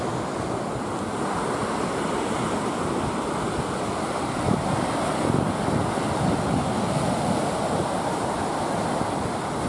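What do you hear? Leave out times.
Small waves breaking and washing up over a sandy beach: a steady rush of surf.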